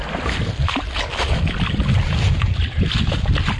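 A hooked walleye splashing and thrashing in shallow water as it is landed at the river's edge. Scattered small splashes and rustles run through it.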